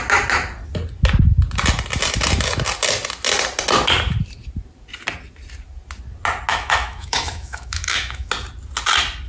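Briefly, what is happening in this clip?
A plastic toy knife cuts a toy watermelon apart, the halves tearing free with the scratchy rasp of hook-and-loop fastener.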